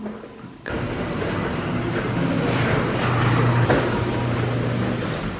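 Steady running noise of a vehicle with a low hum, heard from inside the vehicle, starting abruptly about a second in.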